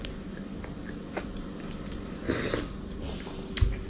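A person chewing a mouthful of toasted bread, with small mouth clicks, and a soft low thump near the end.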